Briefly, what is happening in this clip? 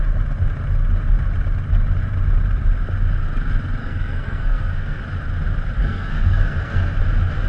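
Four-stroke single-cylinder engine of a 2006 Beta RR450 trail bike running steadily as it is ridden along a dirt track, with wind on the microphone.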